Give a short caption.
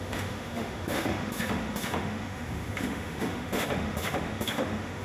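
Automatic cardboard partition assembly machine running: a steady mechanical hum under a rapid, uneven series of sharp metallic clacks from its moving assembly mechanism.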